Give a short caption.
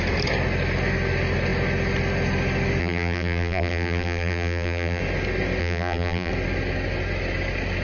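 Massey Ferguson 1835 compact tractor's diesel engine running steadily.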